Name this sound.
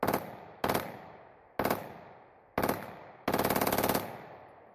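automatic gunfire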